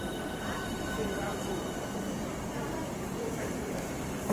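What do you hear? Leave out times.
Southeastern Class 395 Javelin electric multiple unit running into the station and braking.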